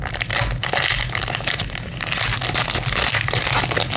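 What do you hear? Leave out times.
Foil wrapper of a Panini Mosaic basketball card pack being torn open and crinkled by hand, a long run of crackling and tearing with a few sharp snaps.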